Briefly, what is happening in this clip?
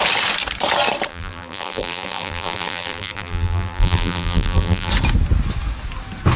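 Raw blue crabs rustling and clattering against a stainless steel bowl as they are stirred with a knife.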